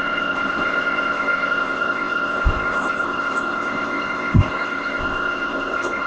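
Steady electrical whine of several high tones over a constant hiss, with one short low thump about two-thirds of the way through.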